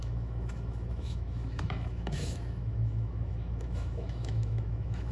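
Soft handling sounds of hands smoothing and lifting a thin sheet of fondant on a plastic board: faint rubs and a few light taps.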